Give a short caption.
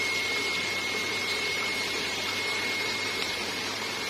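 Steady hum and rushing water of aquarium pumps and aeration in guppy tanks.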